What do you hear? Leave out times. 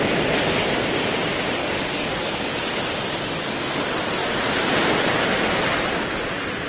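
Ocean waves breaking and washing over a rocky, pebbly shore.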